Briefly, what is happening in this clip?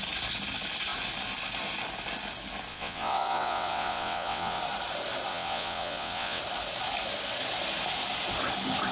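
A few knocks as the boiler's steam valve is opened.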